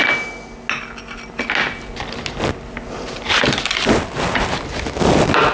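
Kitchen knife knocking on a cutting board and clinking against a small ceramic bowl as butter is cut into pieces and dropped in: a handful of separate sharp knocks and clinks, the first the loudest.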